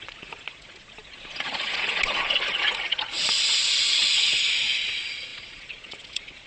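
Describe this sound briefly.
Scuba diver breathing through a regulator underwater.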